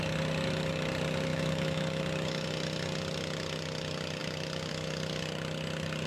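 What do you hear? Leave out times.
International Harvester Cub Cadet 104 garden tractor's engine running steadily while hooked to the pulling sled.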